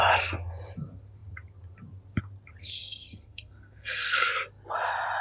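Close-miked whispering into an ASMR microphone, with a few soft clicks as metal chopsticks break into a fried egg's yolk.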